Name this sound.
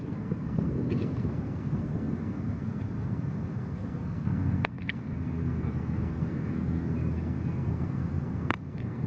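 wind noise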